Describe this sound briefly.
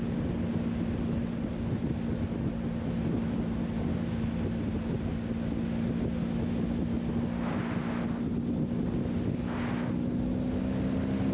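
Motorcycle engine humming steadily at cruising speed under the rush of wind over the bike.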